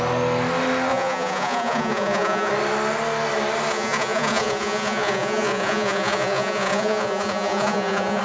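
Modified diesel four-wheel-drive pickup engine running flat out under heavy load as it drags a weight-transfer pulling sled. The engine note sags about two seconds in, then holds steady.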